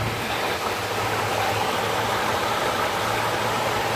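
Shallow creek water rushing and splashing steadily over small cascades on layered rock ledges, with a faint low hum underneath.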